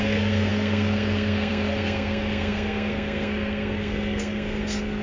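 An engine running steadily: a constant low drone that holds one pitch throughout.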